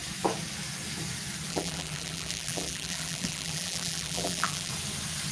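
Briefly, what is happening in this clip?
Beaten egg sizzling in oil in a non-stick pan beside diced vegetables, frying on a medium flame with a steady hiss. A spatula scrapes through the egg with a few short strokes.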